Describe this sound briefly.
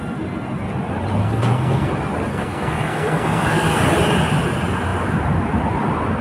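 Road traffic: a motor vehicle drives past.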